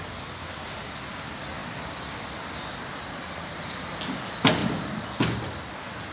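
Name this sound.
bang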